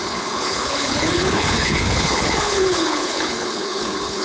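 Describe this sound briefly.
Electric motor whine of a 72-volt Razor MX500 electric dirt bike running a Sotion FW11 motor. The pitch rises as the bike accelerates and falls as it slows.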